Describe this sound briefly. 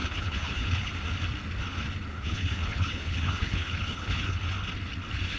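Motorcycle riding at road speed.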